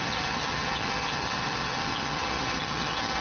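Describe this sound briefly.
Steady hum and hiss of restaurant kitchen equipment.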